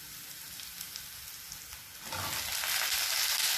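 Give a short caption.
Onion, green chili and curry leaves sizzling softly in oil in an earthen clay skillet.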